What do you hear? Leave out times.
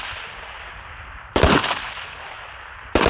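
Rifles fired into the air as a funeral honour salute.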